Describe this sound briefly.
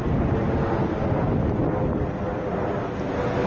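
An articulated Volvo city bus's diesel engine running close by with a steady note, under wind rushing on the microphone.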